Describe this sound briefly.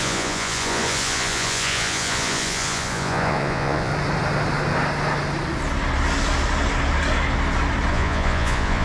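MAN KAT1 army truck's air-cooled diesel engine running under load as the truck climbs a steep ramp.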